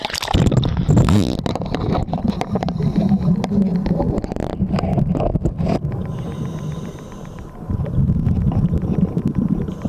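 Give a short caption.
Muffled underwater rumble and water movement against a camera held under the surface of a pool, with scattered knocks and scrapes as the camera and a concrete cinder block are handled.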